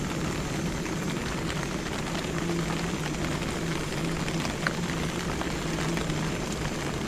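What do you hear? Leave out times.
Portable camping gas stove burner running with a steady rushing roar and a low hum underneath, heating a pot for soup.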